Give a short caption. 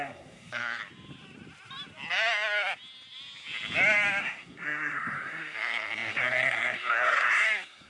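Sheep and goats bleating: a run of quavering bleats, several overlapping in a chorus, with short pauses between.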